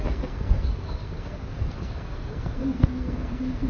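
Footsteps on a wooden boardwalk, a few irregular knocks, over a low wind rumble on the microphone. A short low hum comes near the end.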